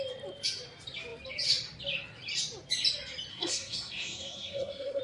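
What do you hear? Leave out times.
A pair of Alexandrine parakeets calling while mating.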